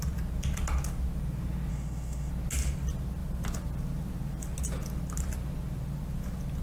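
Computer keyboard typing: scattered keystrokes in short runs, with one sharper, louder key click a little under three seconds in, over a faint low hum.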